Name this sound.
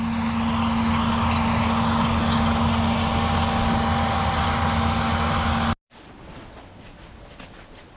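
engine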